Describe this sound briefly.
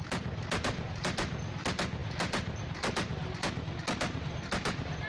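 Tripod-mounted, belt-fed heavy machine gun firing long, sustained automatic fire.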